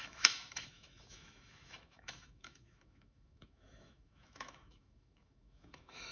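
Paper pages of a picture book being turned by hand: one sharp page flap about half a second in, followed by a few faint rustles and taps.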